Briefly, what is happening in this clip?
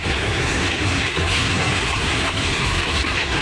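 Passenger train coaches rolling past on steel rails, the wheels running with frequent clicks over the track.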